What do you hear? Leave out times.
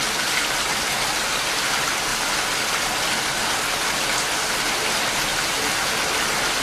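Steady rain falling on broad leaves: an even, unbroken hiss of many drops, with no thunder or gusts.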